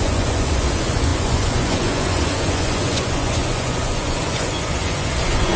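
Steady low rumbling noise, with a couple of faint clicks as a screwdriver works the screws on a photocopier's gear cover plate.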